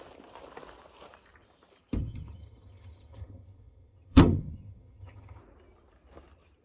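The metal cab door of a 1970 Subaru Sambar micro truck being worked. There is a dull thunk about two seconds in, then a sharp slam about four and a half seconds in, the loudest sound.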